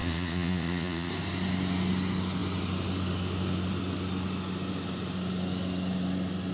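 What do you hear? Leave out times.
Compact rice combine harvester's engine running steadily with a low hum as it cuts and threshes, growing slowly fainter as the machine moves away across the field.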